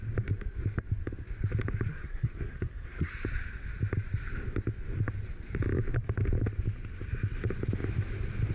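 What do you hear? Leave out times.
Skis sliding fast through powder snow, with wind rushing over the camera's microphone.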